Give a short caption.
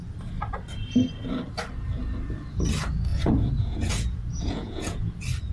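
Small birds chirping repeatedly.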